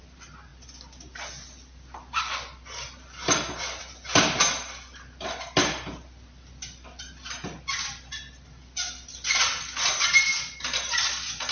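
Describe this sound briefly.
A slip-on muffler being twisted and worked off the exhaust header pipe of a Husqvarna 701 Supermoto.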